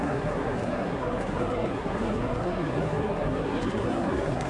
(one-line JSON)
{"title": "Frankfurt Hauptbahnhof 1 - Halle 24. April 2020", "date": "2020-04-24 15:30:00", "description": "In the hall on the 24th of April there are more voices than the last time, more people are going through the hall into the station. Is this audible? In the end of this recording a beggar is asking for money. I will meet him again at the airport, something like one hour later...", "latitude": "50.11", "longitude": "8.66", "altitude": "110", "timezone": "Europe/Berlin"}